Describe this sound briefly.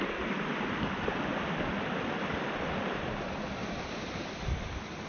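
Small mountain stream rushing down a narrow channel in a steady wash of water noise, with wind on the microphone.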